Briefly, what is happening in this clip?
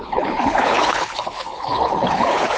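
Kayak paddle strokes dipping and splashing in still, weedy water.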